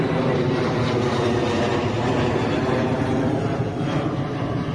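Jet airliner passing low overhead: loud, steady jet engine noise with a droning hum, strongest in the first half.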